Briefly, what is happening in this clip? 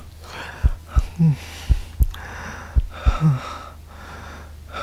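A man breathing hard and gasping, out of breath.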